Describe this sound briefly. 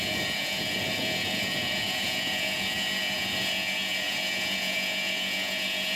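Bridge-type marble cutting saw running steadily with a high whine, its circular blade cutting through a marble slab.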